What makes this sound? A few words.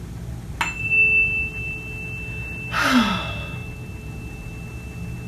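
tuning fork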